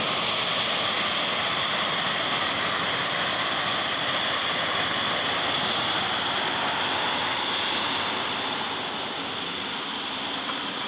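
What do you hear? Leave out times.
Stone-crushing plant with a jaw crusher running: a loud, steady mechanical noise with a high hiss.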